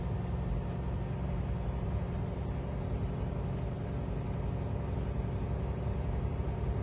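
Steady engine and road rumble heard from inside a moving vehicle's cab, with a constant low hum.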